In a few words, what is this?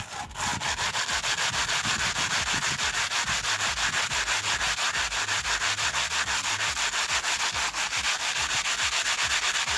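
sandpaper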